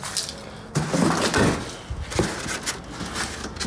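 Junk being handled and moved about, a cardboard box among it: a few faint clicks, then from about a second and a half in a run of irregular knocks and thumps, the loudest about one and a half seconds in.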